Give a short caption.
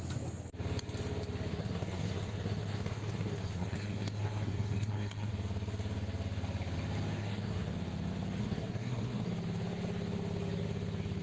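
A boat engine running steadily at a low, even pitch.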